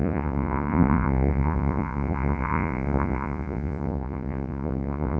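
Strong wind buffeting the microphone, mixed with the slosh of choppy lake water around the camera at the surface.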